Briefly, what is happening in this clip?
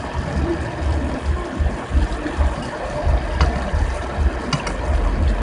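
Close-miked eating of ramen noodles: chewing and wet slurping sounds, with a few sharp clinks of a metal fork and spoon against the bowl.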